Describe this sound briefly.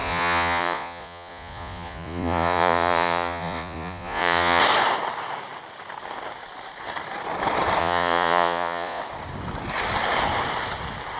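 Skis carving over packed snow.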